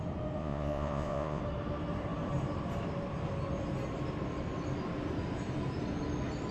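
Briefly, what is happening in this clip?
Subway train running through an underground station, a steady rumble with wheels squealing in several high tones that slide slowly down in pitch.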